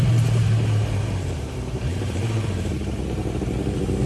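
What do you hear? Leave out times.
Suzuki Bandit inline-four motorcycle engine heard from the rider's seat.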